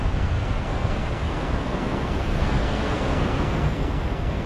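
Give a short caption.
Hurricane-force wind blowing hard in a hurricane's eye wall, a dense rushing noise that surges and eases in gusts. It buffets the microphone with a heavy low rumble.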